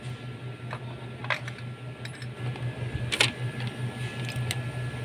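Light metallic clicks of a spark plug being handled and threaded by hand into the engine's cylinder head, over a steady low hum, with a short falling squeak about three seconds in.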